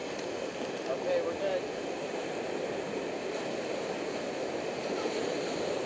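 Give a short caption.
Rushing river rapids: a steady churning whitewater noise around a raft moving through them, with a few faint, brief voices.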